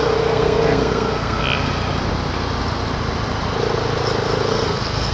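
Motorcycle riding in city traffic: steady engine and road noise, with a steady hum that fades about a second in and comes back for about a second around three and a half seconds in.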